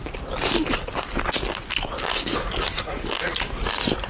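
Close-miked chewing of a mouthful of beef and rice: irregular sharp mouth clicks and crunches, a few each second.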